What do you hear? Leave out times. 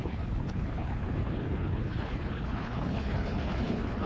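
Steady rushing wind on the microphone of a cyclist's camera while riding, over the noise of road traffic.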